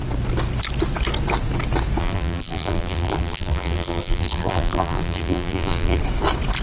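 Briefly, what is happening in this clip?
A person chewing and biting raw beef tripe with sticky rice close to the microphone, with frequent sharp crunches and wet smacks.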